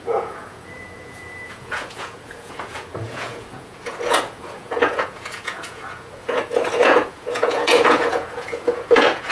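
Small metal and plastic carburetor parts and tools clinking and knocking against a metal parts tray as they are handled. The clicks come irregularly and get busier and louder in the second half.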